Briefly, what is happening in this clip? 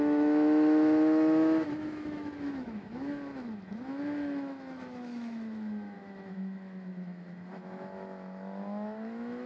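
Motorcycle engine heard from onboard, its revs rising and falling through the corners.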